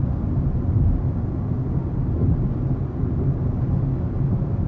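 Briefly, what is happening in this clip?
Volkswagen Vento with a 1.2 TSI engine on the move: a steady low rumble of engine and road noise.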